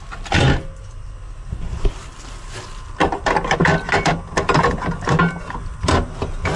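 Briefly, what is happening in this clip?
Plastic cover of an outdoor air-conditioner disconnect box being handled and shut.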